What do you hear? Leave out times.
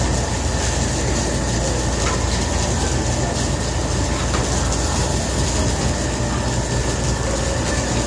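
Steady low rumble and hiss of background noise with faint steady high tones, and no distinct event.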